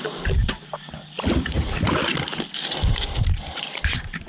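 Water sloshing and splashing as a hooked flathead catfish is brought to the side of the boat and landed, with scattered sharp knocks and low bumps from handling.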